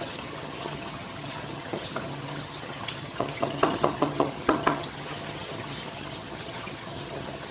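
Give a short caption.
Chicken, potato and yogurt-masala gravy sizzling and bubbling in a pot as it is fried down, with scattered small pops.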